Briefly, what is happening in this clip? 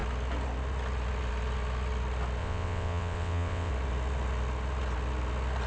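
Diesel engines of a backhoe loader and a tracked excavator running steadily while they dig, a loud, even, deep drone with a few steady higher tones over it.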